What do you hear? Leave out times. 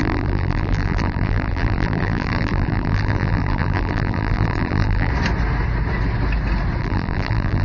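Steady engine and airflow noise with a low rumble, heard inside the cabin of an Airbus A320-family airliner rolling along the runway after landing.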